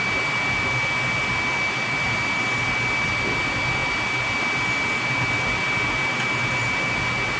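Low, steady hiss of room tone with a thin, constant high-pitched whine running through it. No distinct sound stands out.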